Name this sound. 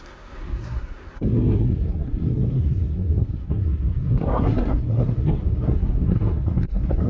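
wind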